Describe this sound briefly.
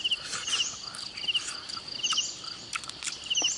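Insects calling steadily: one repeats a short chirp at a regular pace and another keeps up a continuous high trill.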